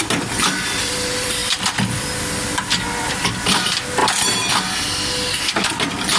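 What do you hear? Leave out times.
CNC steel flat-bar punching and shearing line running: a dense, steady clatter of metallic clicks and knocks as the bar is fed, punched and sheared.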